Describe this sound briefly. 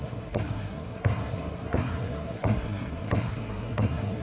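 A basketball being dribbled on a gym floor.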